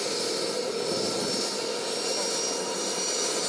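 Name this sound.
turbine engine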